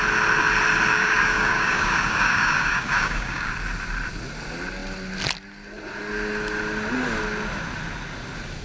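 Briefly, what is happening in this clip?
Stand-up racing jet ski's engine heard from on board.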